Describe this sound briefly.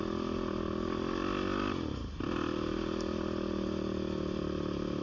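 Off-road vehicle engine running under way on a trail, its pitch rising and falling with the throttle.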